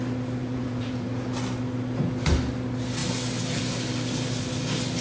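Kitchen tap turned on about three seconds in, water running into the sink for hand-washing, after a single knock just before. A steady low hum lies under it all.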